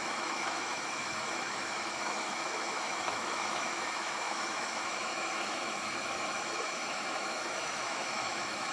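Steady hiss of soft tofu stew heating in an earthenware pot over a gas burner, with no distinct clinks or pops.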